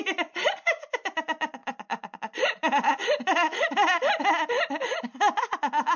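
High-pitched giggling laughter, many quick laughs in a row with the pitch wobbling up and down.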